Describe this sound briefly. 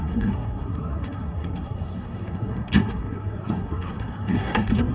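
Wire spade connectors being pulled off and pushed onto a furnace ignition control board.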